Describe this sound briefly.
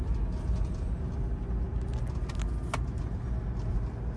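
Modified Toyota Fortuner SUV driving off-road over potholed, soft dirt, heard from inside the cabin: a steady low engine and drivetrain rumble, with a few short sharp knocks along the way.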